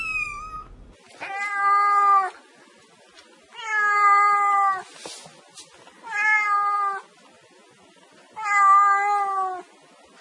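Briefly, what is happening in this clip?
Kitten meowing repeatedly.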